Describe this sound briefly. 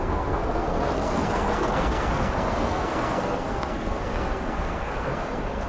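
Strong wind buffeting the microphone, with waves surging and washing against the jetty rocks.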